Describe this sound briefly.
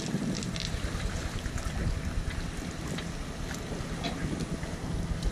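Wind buffeting the microphone over the low, steady hum of an engine idling, with a few light scattered knocks.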